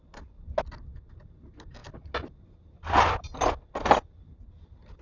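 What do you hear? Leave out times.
Small metal motorcycle parts and a spanner clinking and rattling in the hands while a carburettor and intake manifold are fitted.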